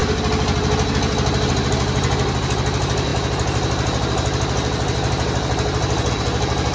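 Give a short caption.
Large sawmill band saw running steadily, a constant machine hum with no breaks.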